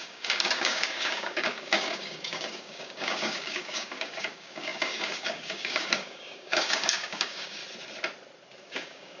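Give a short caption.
Books being pulled out, shifted and pushed back along a bookshelf: a run of irregular knocks, scrapes and rustles as the volumes slide and bump against each other and the shelf.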